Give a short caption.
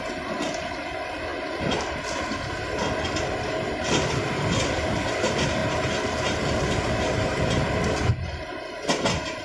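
Small rotary piling rig working: its diesel engine and hydraulics run steadily while the kelly bar and auger turn in the hole.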